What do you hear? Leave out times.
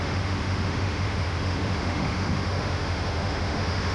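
Motorcycle engine running steadily at low revs, heard loud and close through a handlebar-mounted camera's microphone.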